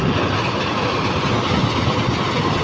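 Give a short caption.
Kartar 4000 combine harvester running at close range: a steady mechanical engine-and-drive noise with a busy rattling clatter.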